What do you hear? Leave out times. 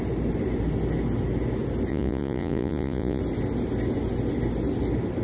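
Chalk pastel stick rubbed back and forth on paper in many quick, steady strokes, colouring in a broad area, over a steady low room hum.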